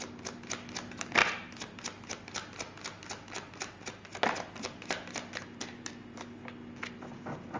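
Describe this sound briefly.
A deck of tarot cards shuffled by hand.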